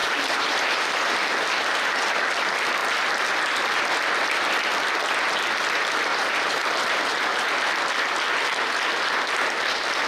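An audience applauding: dense, steady clapping from a large crowd.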